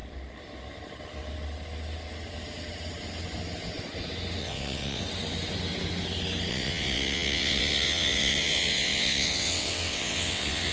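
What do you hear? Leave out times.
Railhead treatment train hauled by two Class 73 locomotives passing at speed: a steady low drone from the locomotives, rumble of wheels on rail, and a loud hiss from the high-pressure water jets blasting the railhead.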